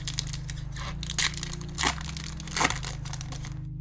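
Foil booster pack wrapper crinkling and tearing as a Yu-Gi-Oh pack is opened by hand, with several sharp crackles, the last just before the end.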